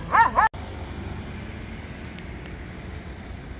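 A dog barks four times in quick succession, each bark rising and falling in pitch. Just after half a second in, the sound cuts off abruptly and gives way to a steady low rumble of street noise.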